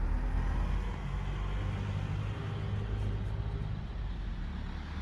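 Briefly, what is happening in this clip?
Rescue truck's engine running with a steady low rumble as the truck drives toward the camera.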